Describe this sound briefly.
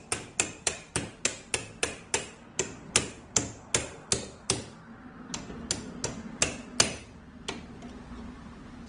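Hammer tapping to drive a tapered pin out of an old Pickering steam-engine governor.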